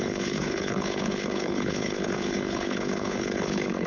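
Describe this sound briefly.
Two-stroke McCulloch chainsaw running at a steady high pitch, held at full throttle while cutting through a thick log.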